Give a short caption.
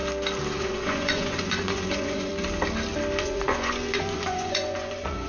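Sliced onions sizzling in ghee in a pressure cooker, stirred with a spatula that scrapes and taps against the pot now and then.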